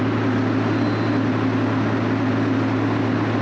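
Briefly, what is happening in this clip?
Heavy farm diesel engines of tractors and a forage harvester running hard under load in mud.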